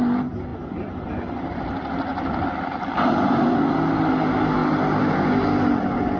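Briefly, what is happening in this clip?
Nitromethane-burning supercharged Hemi V8 Funny Car engines running loud at the drag strip, mostly during tire-smoking burnouts.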